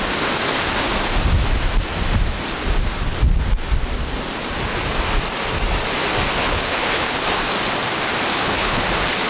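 Heavy rain pouring steadily in a severe thunderstorm. A low rumble swells for a few seconds starting about one and a half seconds in.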